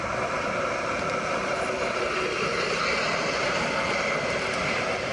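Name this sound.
tram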